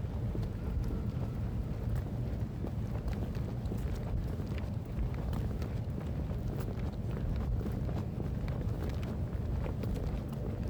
Soundscapes > Urban
walking as a group at campus, recorded with a Samsung Galaxy a55.
footsteps, walking, traffic